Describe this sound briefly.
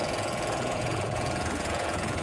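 A motor running steadily at idle, with a low regular pulse underneath and a thin steady whine.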